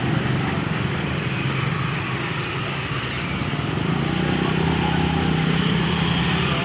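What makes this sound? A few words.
motor scooter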